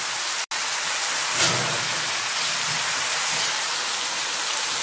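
Sliced mushrooms and chopped onions frying in oil in frying pans: a steady sizzling hiss. The sound cuts out for an instant a little under a second in, and there is a soft knock a little under two seconds in.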